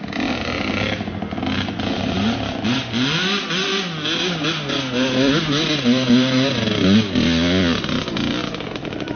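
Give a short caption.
Dirt bike engine running under load on a rough trail, its pitch rising and falling with the throttle.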